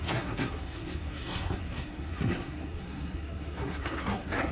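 Metal clanks and scrapes as a rucRak rack is slid down onto the Z-bar adapters of a hitch swing arm: a run of separate knocks, the loudest clunk about two and a half seconds in, with a few more near the end.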